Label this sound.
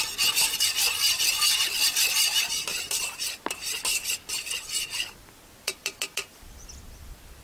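spoon and mug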